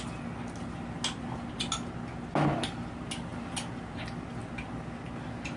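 Eating utensils clicking against a bowl a few scattered times, with one louder knock about two seconds in.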